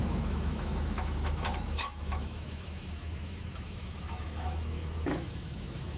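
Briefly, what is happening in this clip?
Steady hiss of workshop noise.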